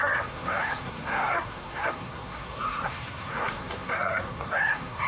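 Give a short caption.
Newborn Dachshund–Jack Russell mix puppy whining.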